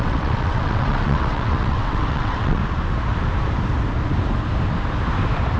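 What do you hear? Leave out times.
A car driving: steady road and tyre noise with a low rumble underneath, unchanging throughout.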